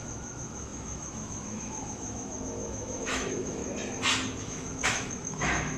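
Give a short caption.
Crickets chirping in a steady, high, pulsing trill, with several short knocks and scuffs scattered through it.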